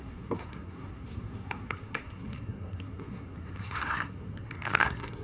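Handling noise from silicone pop-it fidget toys and a cardboard box: light rubbing and scraping with scattered small clicks, and a couple of longer rustles near the end as a large rainbow pop-it is lifted out.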